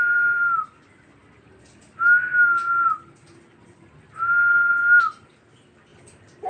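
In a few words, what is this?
dove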